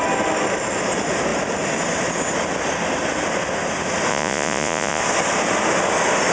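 CSX phosphate freight train's covered hopper cars rolling through a street grade crossing: steady noise of steel wheels on rail. The tail of a train horn blast cuts off right at the start.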